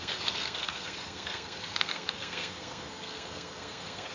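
Metal tie-down chains clinking now and then as they are handled, over a steady low hum.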